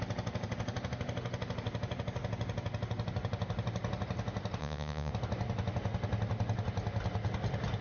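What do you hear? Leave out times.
Lanz Bulldog tractor's single-cylinder two-stroke hot-bulb engine running steadily, its firing strokes coming as a fast, even thudding beat.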